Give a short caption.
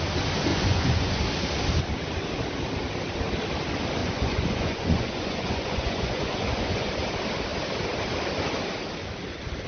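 Waterfall pouring into a rock plunge pool: a steady, even rush of falling water.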